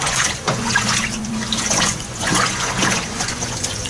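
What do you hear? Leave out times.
Shallow water splashing and dripping as hands stir it and push floating pieces of plant stalk under, with a few sharper splashes.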